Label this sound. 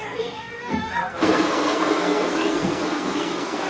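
water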